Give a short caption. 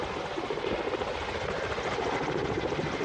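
Firefighting helicopter flying over, its rotor beating steadily.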